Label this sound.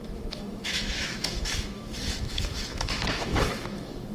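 paper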